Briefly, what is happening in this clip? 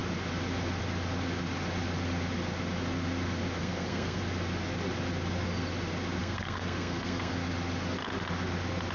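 Diesel train engine running at a steady idle, a constant low drone.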